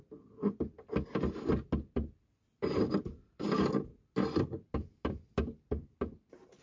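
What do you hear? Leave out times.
Hard plastic toy figure and dollhouse furniture being handled: quick knocks, taps and rubbing on the dollhouse floor as the figure is walked along.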